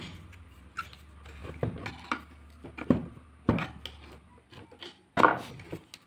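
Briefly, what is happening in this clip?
Irregular clunks and knocks of a part-stripped electric hand planer's metal body being turned over and set down on a wooden workbench, about a dozen sharp impacts with scraping and handling noise between them.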